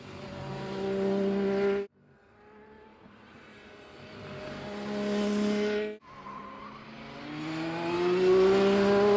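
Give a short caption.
Aston Martin Valkyrie's naturally aspirated V12 at high revs, its pitch climbing as the car accelerates, heard in about four short clips that each grow louder and end in an abrupt cut.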